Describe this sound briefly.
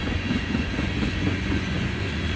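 Freight train cars (covered hoppers and tank cars) rolling past on steel rails. It is a steady, loud rumble with the clatter of wheels over the track, and a faint high ringing rides on top.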